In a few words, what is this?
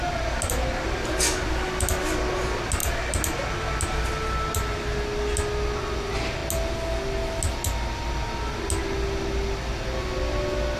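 computer mouse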